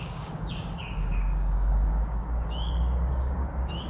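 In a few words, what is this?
bird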